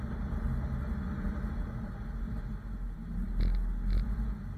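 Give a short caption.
Off-road vehicle's engine running at low speed while crawling along a muddy trail, a steady low rumble.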